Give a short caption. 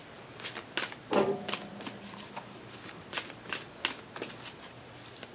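A deck of oracle cards being shuffled by hand: quiet, irregular clicks and slaps of the cards against one another.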